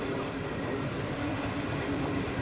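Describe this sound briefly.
Stainless-steel passenger carriages of a long train rolling past close by. The wheels and rails make steady noise with many clicks, and brief high-pitched wheel squeals come back again and again.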